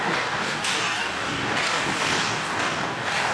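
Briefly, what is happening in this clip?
Ice hockey play: skate blades scraping and hissing on the ice, with a few knocks of sticks and puck.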